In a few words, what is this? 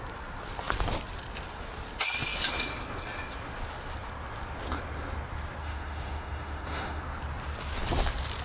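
disc golf basket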